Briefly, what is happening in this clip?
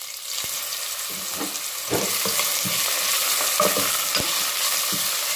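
Sliced onions and chopped garlic sizzling in hot oil in a pot, stirred with a spatula that knocks against the pot now and then.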